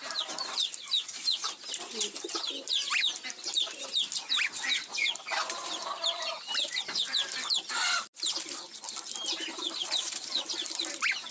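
Penned native chickens clucking, with many short, high, falling chirps heard throughout.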